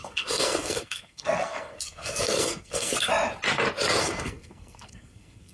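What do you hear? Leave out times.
Metal spoons clinking and scraping against glass mugs of a yellow drink, mixed with slurping sips from the spoons. The sounds come in short, irregular strokes.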